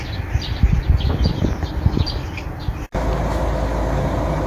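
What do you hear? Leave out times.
Gulls giving short, faint calls over a low rumble.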